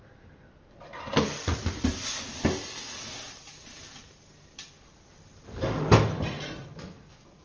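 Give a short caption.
Cooking pot and its glass lid being handled and set down on a glass-ceramic cooktop: a sharp knock.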